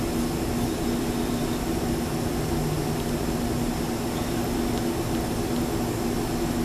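Steady background hiss with a faint low hum and no distinct events: room tone.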